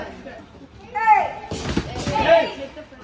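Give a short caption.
Boxing gloves smacking into focus mitts in a set of double jabs, with short sharp impacts between loud shouted counts.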